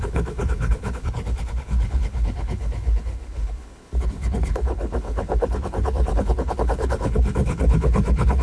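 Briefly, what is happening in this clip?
Oil pastel stick scribbling rapidly back and forth on paper, a dense scratchy rubbing made of many quick strokes.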